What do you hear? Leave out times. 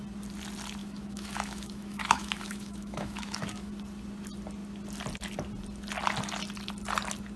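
Metal fork clinking and scraping against a glass mixing bowl while stirring a thick, mayonnaise-dressed pasta and chicken salad, in irregular strokes with a few wet squishing sounds. A steady low hum runs underneath.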